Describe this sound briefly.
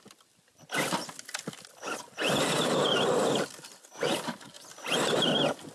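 Axial Wraith RC rock crawler's electric motor and geartrain whining in bursts of throttle, the whine rising and falling in pitch, while its tyres spin and scrabble on loose dirt and roots, throwing up dirt.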